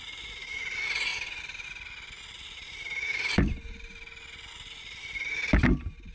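A radio-controlled buggy's motor whining, swelling and fading as the car drives back and forth past the microphone. Two sharp, loud knocks cut in, one a little before the middle and one about five and a half seconds in.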